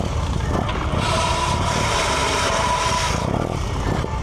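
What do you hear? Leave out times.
Police motorcycle engine running at low speed as the bike weaves through a tight cone course, heard up close from on the bike.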